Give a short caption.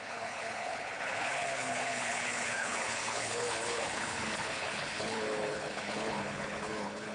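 Trabant P60 rally car's two-stroke twin-cylinder engine revving hard along the stage. Its pitch climbs through each gear and falls back at every shift.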